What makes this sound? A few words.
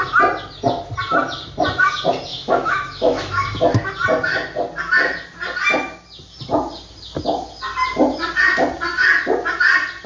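chicken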